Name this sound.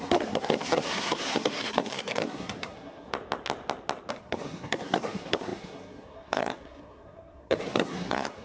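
fireworks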